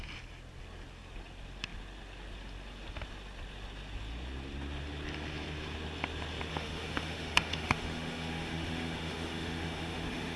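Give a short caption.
Boat outboard motor running underway.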